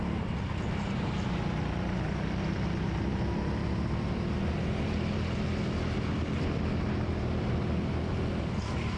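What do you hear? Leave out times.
Go-kart motor running hard and continuously, its pitch wavering a little as the kart is driven through corners.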